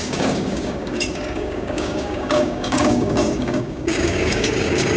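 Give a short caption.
Flywheel-driven mechanical power press running with a steady machine drone, its die striking several times at uneven intervals as it cuts and pierces sheet-steel seat-base plates.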